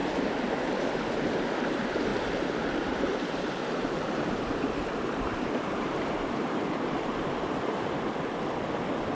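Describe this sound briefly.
Shallow river water rushing and splashing over rocks in a riffle, a steady noise.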